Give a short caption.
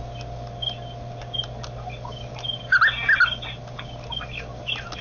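Wild birds calling.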